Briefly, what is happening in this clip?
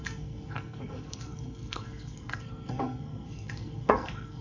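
Wet, sticky eating sounds: fingers squishing and mixing rice with curry on a plate, and open-mouthed chewing, making many small irregular smacks and clicks.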